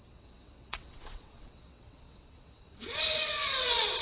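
Horror film soundtrack under a faint steady high hiss: a single click about half a second in, then, about two and a half seconds in, a loud sound of many pitches sliding downward that slowly fades.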